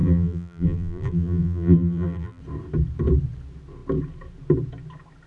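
Water slapping and splashing against the hull of a small Optimist sailing dinghy in irregular low pulses about twice a second, with a few sharp knocks.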